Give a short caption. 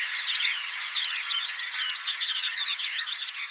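A chorus of many frogs calling in quick, high chirps, slowly fading out.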